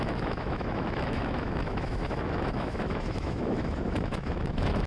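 Loud wind buffeting the microphone on a moving motorcycle, a steady rushing noise heaviest in the low end, cutting off abruptly near the end.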